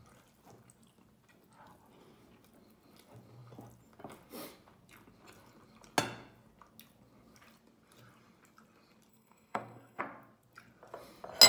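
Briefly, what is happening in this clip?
Close-up eating sounds: chewing and mouth smacks as rice is eaten by hand, with scattered clicks and knocks.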